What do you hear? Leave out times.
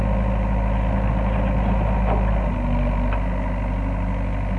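Hyundai 60 excavator's diesel engine running steadily, its pitch stepping up and down now and then as the hydraulics take load, with a few faint knocks from the debris being worked.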